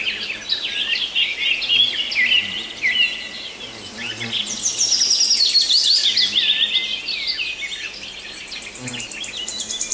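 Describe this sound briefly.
Several songbirds singing at once, overlapping chirps and warbled phrases.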